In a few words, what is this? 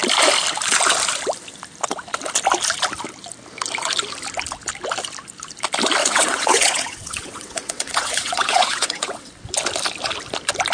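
fish splashing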